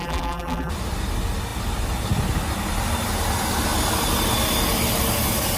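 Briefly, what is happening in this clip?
Class 166 diesel multiple unit arriving at the platform: its underfloor diesel engines run with a steady low rumble under the rolling noise of the wheels on the rails as it slows for the stop.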